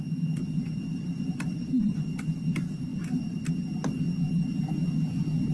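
Steady low hum on an open video-call audio line, with scattered faint clicks and a short low sound that falls in pitch about two seconds in.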